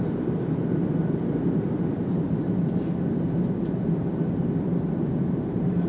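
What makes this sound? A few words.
airplane cabin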